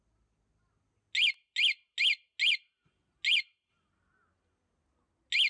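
Aftermarket motorcycle alarm's siren chirping in counted groups as it steps through its sensitivity levels while the remote's button is held: four quick chirps, then a single chirp, then two chirps near the end. Each chirp is short and loud, sweeping up and down in pitch.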